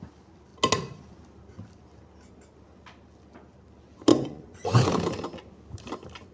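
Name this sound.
sewing machine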